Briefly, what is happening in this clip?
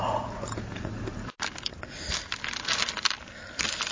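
Close-miked eating sounds of icy watermelon taken from a wooden spoon: wet slurps, smacking and chewing in irregular bursts.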